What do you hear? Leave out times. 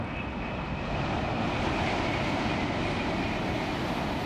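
A 300 series Shinkansen bullet train running past on a viaduct.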